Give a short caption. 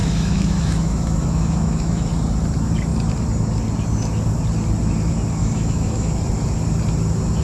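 Water sounds around a fishing kayak.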